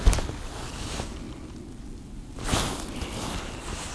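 Handling noise while the angler moves to the rod on the ice: a sharp knock a moment in, a fainter click, then a brief rustle and scuff of clothing and gear about two and a half seconds in.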